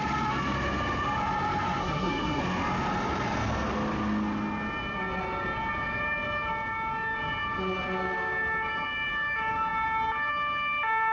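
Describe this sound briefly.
Fire engines' Swiss two-tone sirens sounding continuously, the pitch stepping back and forth between two notes.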